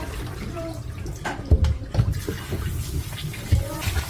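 Kitchen tap water running into a steel bowl of small potatoes as they are scrubbed by hand, with a few dull knocks around the middle and one near the end.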